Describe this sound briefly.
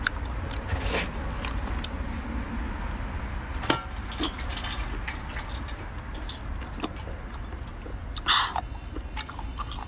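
Wet mouth sounds of shellfish being eaten by hand.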